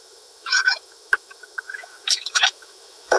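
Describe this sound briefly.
Pliers and thick floral wire handled on a plastic cutting mat: scattered sharp clicks and taps as the wire is bent and the pliers are picked up and set down.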